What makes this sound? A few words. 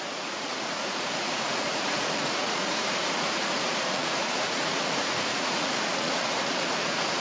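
river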